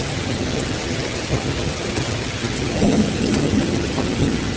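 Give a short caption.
Heavy rain falling steadily.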